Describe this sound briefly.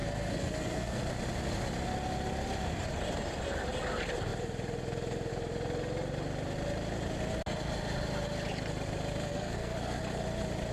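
Go-kart engine running at racing speed, its note rising and falling several times as the kart speeds up and slows around the track, heard from on board.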